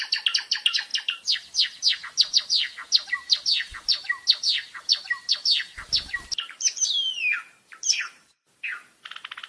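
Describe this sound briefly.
Java sparrow (glatik belong) singing: long runs of rapid, evenly repeated clicking, bell-like notes, some phrases ending in a falling note, broken by a few short pauses.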